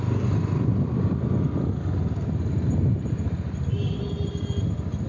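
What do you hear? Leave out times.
Bajaj Pulsar NS160's single-cylinder engine running while riding in traffic, heard from the rider's own bike with wind noise over the microphone.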